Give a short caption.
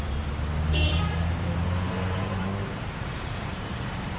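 Street traffic.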